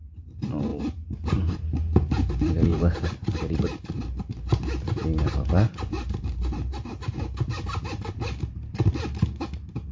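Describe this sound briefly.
Hand-held U-frame fretsaw cutting into the edge of an MDF board with quick back-and-forth rasping strokes.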